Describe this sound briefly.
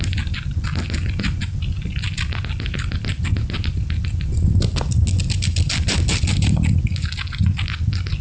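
Dwarf hamster chewing and nibbling a piece of apple close to the microphone: many quick, small wet crunches and clicks in irregular runs, over a low steady rumble.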